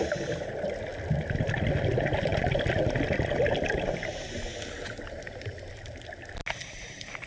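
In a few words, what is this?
water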